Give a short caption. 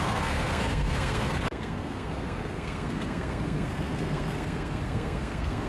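Monsoon storm: strong wind and rain thrashing through trees, with a few low thumps of gusts hitting the microphone.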